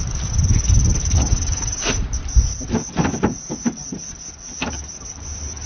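Insects chirping in a steady high trill, with a few clicks and clinks of hand tools being handled and a tool roll set down on a car's bonnet.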